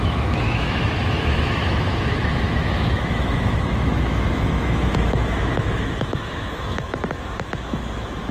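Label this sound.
diesel train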